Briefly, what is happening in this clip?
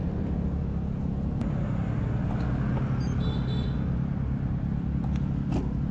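A motor vehicle's engine running steadily close by, over road and wind noise.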